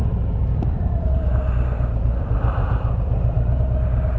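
Harley-Davidson V-twin motorcycle engine running steadily under way, a constant low rumble with a fainter mid-pitched hum above it.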